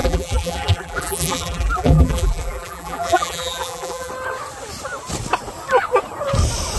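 Chickens clucking close by in short calls, with a heavy thump about one and a half seconds in.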